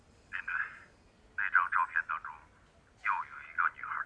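A voice speaking over a phone line, thin and cut off at the low end, in three short phrases.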